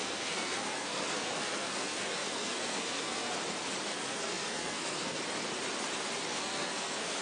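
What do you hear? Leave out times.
Steady, even rushing noise with no distinct events, level and unbroken throughout.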